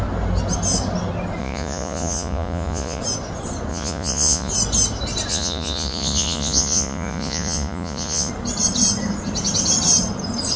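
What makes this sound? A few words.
bird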